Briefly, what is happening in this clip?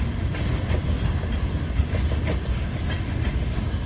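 Freight train wagons rolling past close by: a steady low rumble of wheels on rail with a running clickety-clack of wheelsets crossing rail joints.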